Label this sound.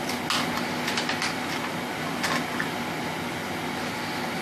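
toy car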